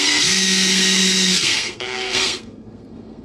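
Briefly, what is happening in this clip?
Makita cordless drill driving screws into a wooden board.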